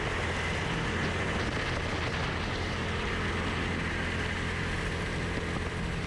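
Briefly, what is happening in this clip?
Go-kart engine running steadily at speed, heard from the driver's helmet camera.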